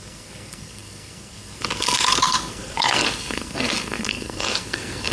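Crisp fried churros being bitten and chewed with loud crunches, starting about one and a half seconds in; the first bites are the loudest, followed by a string of further crunches.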